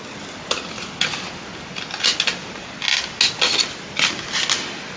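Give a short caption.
Small scissors snipping paper on the edge of a card, a string of short, sharp cuts.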